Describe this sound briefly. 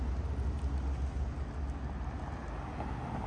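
City street traffic.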